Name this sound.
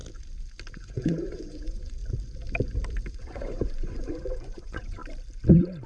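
water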